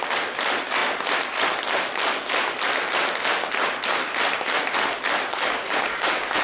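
Theatre audience applauding, clapping together in a steady rhythm of about three claps a second.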